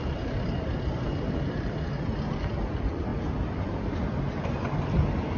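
Steady low rumble of wind buffeting the microphone of a camera riding along on a moving bicycle, with one brief thump about five seconds in.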